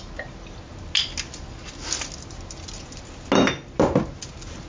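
Scattered clinks and knocks of kitchenware around a saucepan as sauce ingredients are added, with a soft hiss in between. The loudest are a knock about three and a half seconds in and a sharp click just after it.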